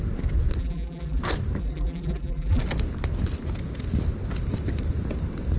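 Scattered light clicks and taps of a small knife slicing a cooked potato into a metal camp pan, the sharpest click about one and a half seconds in, over a steady low rumble of wind on the microphone.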